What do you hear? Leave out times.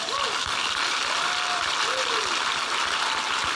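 Crowd applauding: many hands clapping steadily.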